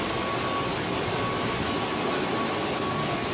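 A moving vehicle running steadily: a loud, even rumble with a faint steady whine over it.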